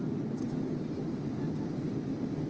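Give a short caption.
Airbus A320 cabin noise in descent: a steady, even rumble of engines and airflow heard from a passenger seat.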